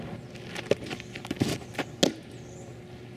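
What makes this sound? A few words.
softball catch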